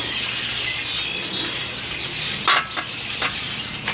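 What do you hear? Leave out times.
Scattered clicks and knocks of hand tools and bolts being worked on a steel bumper guard.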